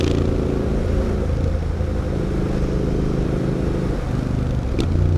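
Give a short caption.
Triumph Street Scrambler 900's parallel-twin engine through aftermarket Zard exhaust pipes while riding: the note climbs under throttle and drops back several times.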